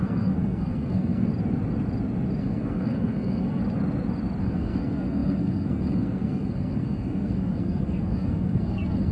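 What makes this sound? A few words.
jet airliner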